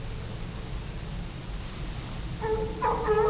howling dogs while approaching mas-le-pouge - KODAMA walk
Recording made during KODAMA residency, La Pommerie, September 2009
france